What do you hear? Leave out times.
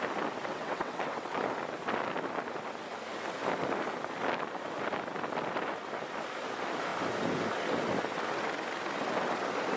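Bell 412EPI twin-turbine helicopter at takeoff and low hover close by: a steady loud rush of rotor and engine noise with a thin high turbine whine above it.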